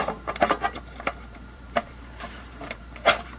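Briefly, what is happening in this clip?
Thin sheet-aluminium cover plate being fitted back onto a Tektronix oscilloscope plug-in module, making a scatter of light metallic clicks and scrapes.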